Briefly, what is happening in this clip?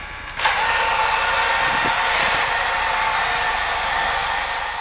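Small electric drive motor and gears of a vintage Nikko radio-controlled truck whining steadily as it runs.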